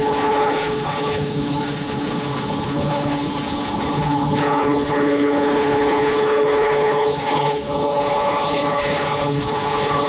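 CNC router's electric spindle whining at high speed as its router bit carves a wooden block. Its steady tones shift and step every second or two as the cutter moves through the wood.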